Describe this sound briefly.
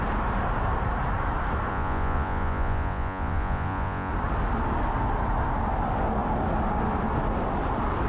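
Steady road traffic: cars, vans and buses driving past on a busy city road.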